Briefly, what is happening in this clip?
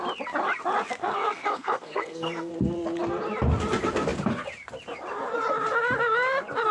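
Mixed flock of chickens clucking and calling continually, many short overlapping calls.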